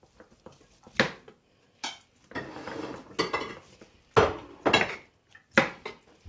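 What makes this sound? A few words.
knife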